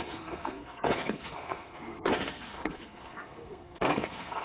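Aerial fireworks bursting overhead: a string of sharp bangs, about seven in under five seconds, some coming in quick pairs.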